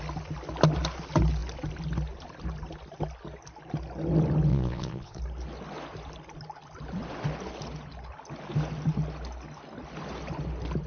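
Small outboard-powered inflatable dinghy running up onto a mudflat: a couple of sharp clunks about a second in as the outboard is tilted up, then water splashing and sloshing around the hull over a low rumble.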